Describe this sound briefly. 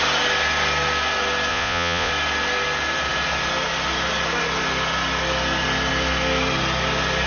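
Helicopter running, heard from inside the cabin: a steady engine and rotor drone under a constant high whine.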